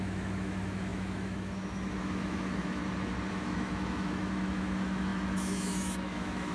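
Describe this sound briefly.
Soukup Crafter angular CNC woodworking machine running while tenoning and profiling hardwood window-sash parts: a steady motor hum.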